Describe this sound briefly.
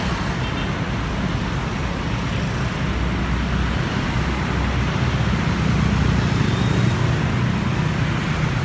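Steady road traffic: motor scooters and cars passing close by.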